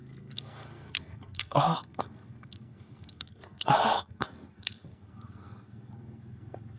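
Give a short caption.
Close-up mouth sounds of a person biting and chewing food: many short crunchy clicks and wet smacks.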